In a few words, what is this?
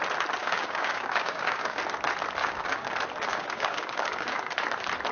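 applause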